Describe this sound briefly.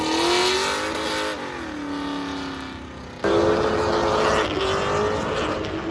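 Car engines revving, their pitch climbing and falling again and again.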